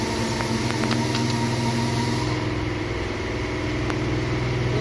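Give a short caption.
An engine idling steadily, with a few faint clicks from hand work on the transmission.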